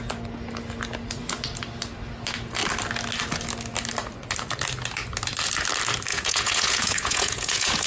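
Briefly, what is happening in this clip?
Foil-lined plastic wrapper of a cookie packet crinkling and crackling in the hands.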